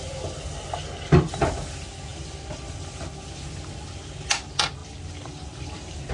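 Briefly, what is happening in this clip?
A metal spoon clinking a few times against a glass jar and a ceramic bowl as green chutney is spooned onto yogurt.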